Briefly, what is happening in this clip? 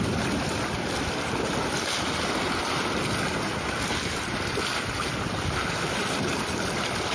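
Sea waves washing against the boulders of a rocky breakwater, with wind buffeting the microphone.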